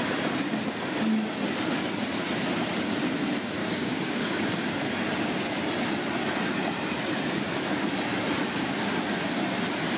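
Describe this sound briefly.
Florida East Coast Railway freight cars passing at speed over a grade crossing: steady, loud rolling of steel wheels on rail.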